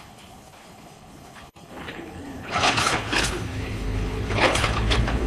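A wooden kitchen drawer pulled open, its cutlery rattling in a plastic tray, then a knife taken out with a second burst of clinking about two seconds later. A low drone of film score comes in under it and grows.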